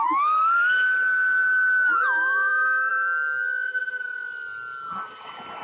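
FPV quadcopter's motors whining through its onboard microphone, the pitch dipping and rising with throttle changes, holding high for a few seconds, then slowly sinking. Near the end a rough rushing noise joins in.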